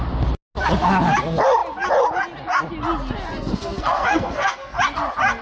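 A dog barking and yelping in quick repeated bursts as it is agitated on a lead during bite-sleeve protection training. A brief dropout in the sound comes about half a second in, just before the barking starts.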